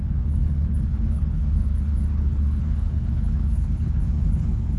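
Engines of classic cars running as they cruise slowly past in a line: a steady low rumble.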